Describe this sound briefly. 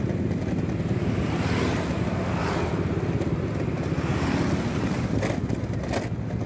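Motorcycle engine running steadily as it rides along a road, with wind and road noise.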